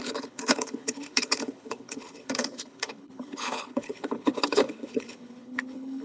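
Hands turning a yew bowl blank by hand on a stopped wood lathe and setting the tool rest: a run of light knocks, clicks and rubbing over a faint steady hum.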